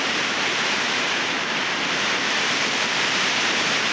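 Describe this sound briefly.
Steady rush of whitewater rapids, an even, unbroken hiss of churning water.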